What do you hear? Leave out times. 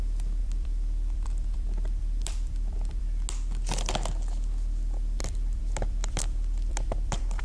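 A steady low electrical hum with scattered sharp clicks from handling close to the microphone.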